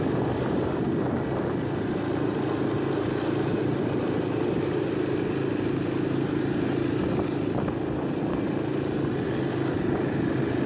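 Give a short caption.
Small ATV engine running steadily at an even speed.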